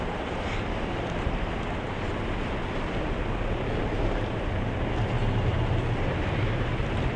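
Steady background noise, an even hiss over a low rumble, with no speech.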